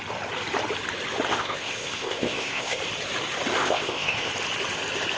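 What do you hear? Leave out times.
Floodwater rushing in a shallow sheet over a submerged earthen embankment road into flooded paddy fields: a steady rushing and splashing that grows a little louder.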